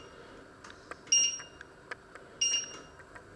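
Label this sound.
cooktop controls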